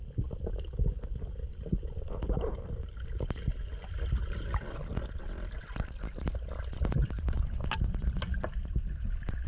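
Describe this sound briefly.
Underwater sound picked up by an action camera in its waterproof housing.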